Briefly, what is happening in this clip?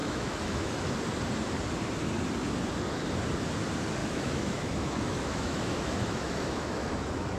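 Whitewater rapids of a fast mountain river rushing over boulders, a steady even rush of water.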